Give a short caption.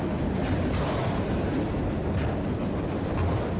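A freight train of autorack cars rolling past close by: a continuous rumble and clatter of wheels on rail joints, with high squealing tones from the wheels that come and go.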